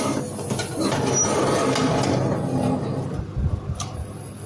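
A baking tray being slid into an oven along its metal rack: a rumbling metallic scrape with a few sharp knocks as it goes in.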